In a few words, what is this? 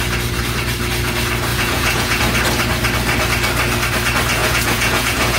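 paintbrush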